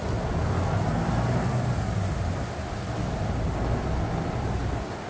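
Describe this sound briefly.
Water-taxi canal boat's engine running loud and steady under way, with water rushing past the hull.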